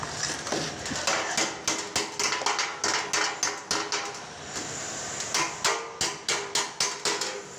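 Hammer blows on a sheet-metal cable tray: a run of sharp metallic strikes that pauses briefly in the middle, then resumes at about four strikes a second.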